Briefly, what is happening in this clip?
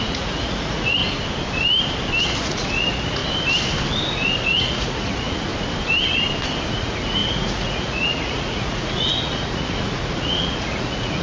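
A chorus of spring peepers: many short rising peeps, overlapping and repeating without a break.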